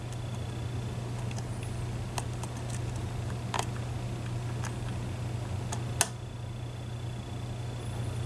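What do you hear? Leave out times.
Lock pick and tension wrench working the pins of a Medeco Biaxial lock cylinder.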